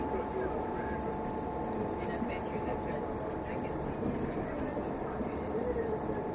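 Steady running noise of a moving bus heard from inside the cabin: a low engine and road rumble with a constant thin tone running through it, and people talking in the background.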